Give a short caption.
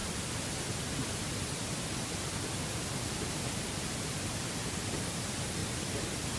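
Steady, even hiss of room and recording noise.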